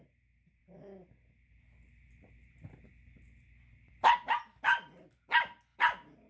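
Chihuahua puppy giving two soft growls, then about four seconds in breaking into a quick run of about seven sharp, loud barks. The barking is angry, aimed at another dog chewing a bone he wants.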